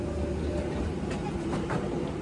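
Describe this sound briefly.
Steady low rumble of a Boeing 777-300ER cabin at the gate, the air-conditioning and ventilation hum.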